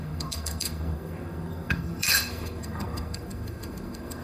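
Light clicks of a metal spoon against a plastic sieve while baking powder is sifted into flour, then one louder clink a little past halfway as the spoon is set down on a glass plate.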